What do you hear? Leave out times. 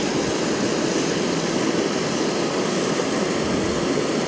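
Steady rush of a flowing stream.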